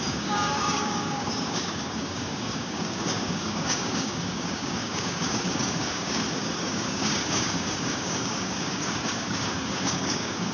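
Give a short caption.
Fuel tank wagons of a freight train rolling past on the adjacent track. A steady rumble runs throughout, with the wheels clicking over rail joints.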